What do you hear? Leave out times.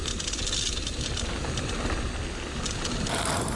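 Mountain bike riding down a dirt trail: wind rushing over the microphone, tyres rolling on dirt, and the bike rattling over bumps.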